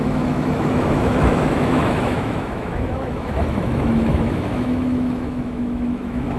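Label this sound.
ocean waves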